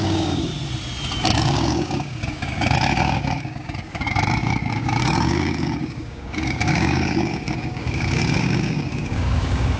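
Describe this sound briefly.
Car engines revving repeatedly, each rev rising and falling, as cars drive off.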